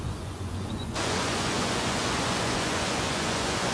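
A low wind rumble on the microphone. About a second in, a steady, even hiss like static cuts in abruptly and holds.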